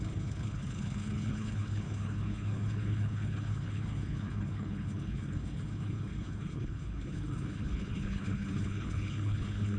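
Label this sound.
lawn mower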